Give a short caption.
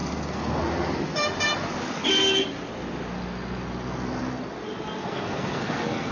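Busy city street traffic.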